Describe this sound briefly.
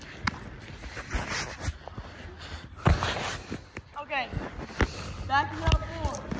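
A baseball game of catch with leather gloves.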